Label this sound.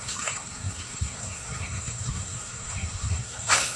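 insects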